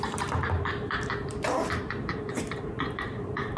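Putty slime being squished and stretched in the hands, making faint irregular clicks and pops.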